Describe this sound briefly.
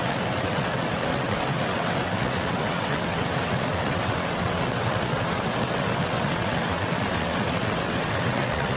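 Flash-flood torrent of churning water rushing through a river valley: a loud, steady, unbroken rush.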